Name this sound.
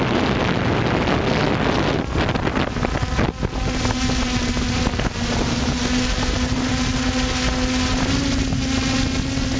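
drone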